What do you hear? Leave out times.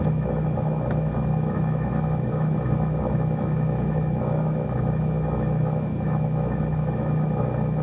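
Cessna 310's twin piston engines and propellers running at low taxi power, heard inside the cabin as a steady drone that wavers slightly.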